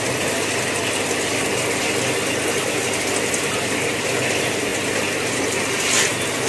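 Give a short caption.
Water running steadily into a shallow tub.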